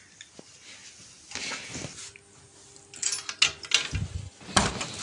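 Irregular knocks, rustling and clatter of a person moving about a small room while handling the camera, getting louder and busier in the second half.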